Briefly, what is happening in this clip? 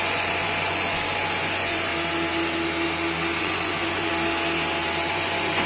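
Bosch Athlet 25.2V cordless stick vacuum running steadily while pushed over carpet, a motor hum under an airy hiss.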